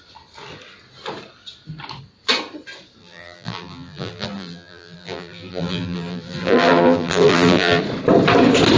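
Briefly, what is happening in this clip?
Rattan swords striking a shield and armour in an armoured combat bout.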